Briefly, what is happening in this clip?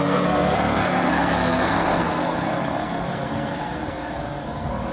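Two pure-stock V8 muscle cars accelerating at full throttle down a drag strip, their engines revving up through the gears.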